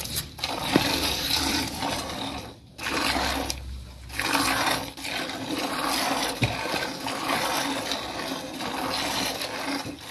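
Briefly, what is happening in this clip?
Cow being milked by hand into a plastic bucket: squirts of milk hissing into the pail, swelling and fading again and again as the teats are squeezed.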